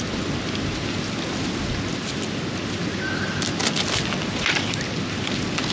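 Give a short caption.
Australian magpies pecking and probing through dry straw and leaf litter: irregular sharp ticks and taps of beaks striking the ground.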